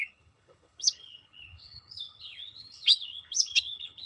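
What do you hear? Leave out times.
Oriental magpie-robin, a young male, singing.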